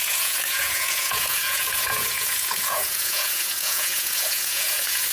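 Ground chicken sausage sizzling steadily in olive oil in a skillet, while a plastic spatula scrapes and taps the pan several times as the meat is broken up.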